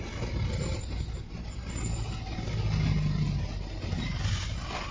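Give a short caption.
Steady engine and road noise of a moving vehicle.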